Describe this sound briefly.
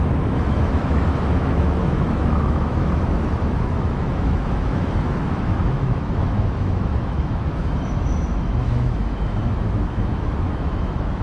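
Steady city road traffic: a continuous rumble of motor vehicles running along a street.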